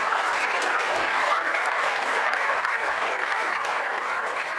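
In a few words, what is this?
audience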